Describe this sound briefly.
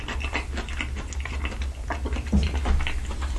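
Close-miked chewing of creamy penne pasta with shrimp: a steady stream of soft, wet mouth clicks and smacks at an irregular pace.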